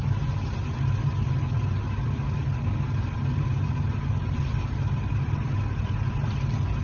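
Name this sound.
hum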